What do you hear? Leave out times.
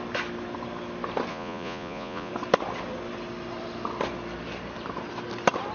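Tennis ball being hit back and forth in a baseline rally with racquets strung with Volkl V-Square polyester string.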